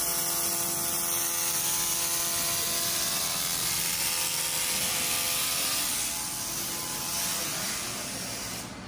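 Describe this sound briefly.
300 W pulsed fiber laser cleaning head firing on a painted metal plate, ablating the coating with a steady hiss. A faint hum of several steady tones runs under it.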